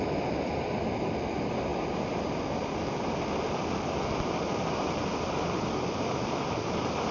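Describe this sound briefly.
Ocean surf breaking on the shore, a steady, continuous wash of waves.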